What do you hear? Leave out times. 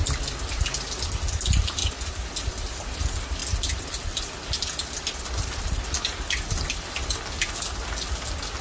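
Rain falling on a car's roof: many separate raindrop hits tapping on the wet metal over a steady rain hiss, with a low rumble underneath.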